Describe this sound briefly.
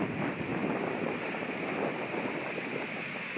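Hurricane wind buffeting the microphone in uneven gusts, over the steady wash of heavy storm surf breaking.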